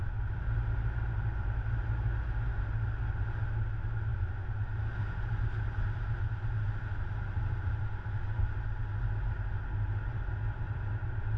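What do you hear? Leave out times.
A car driving at road speed: a steady, loud rumble of engine, tyres and wind, heard from a camera mounted on the car's bonnet.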